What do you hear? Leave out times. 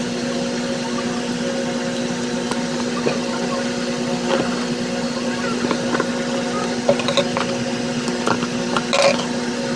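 Light taps, clicks and rustles of hands handling a cardboard box and paper.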